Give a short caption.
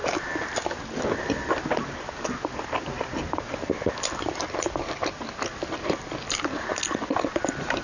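Close-up chewing of a hand-held piece of egg omelette, with irregular wet mouth clicks and smacks.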